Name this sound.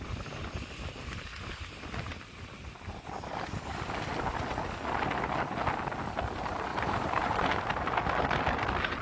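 sea waves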